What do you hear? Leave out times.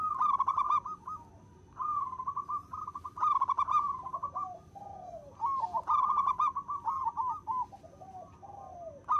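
Zebra dove cooing.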